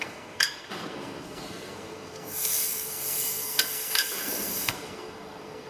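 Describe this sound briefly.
Pneumatic telescopic mast retracting.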